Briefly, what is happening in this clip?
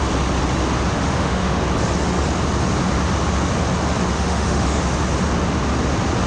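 Ultralight trike's engine and propeller running steadily in cruising flight, with a steady rush of airflow over the open trike.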